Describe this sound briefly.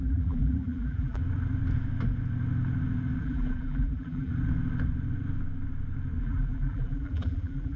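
Exhaust note of a four-cylinder 2.0 TDI diesel Audi A6 fitted with the Audi Dynamic Exhaust System, a deep rumble as the car drives through an underground car park.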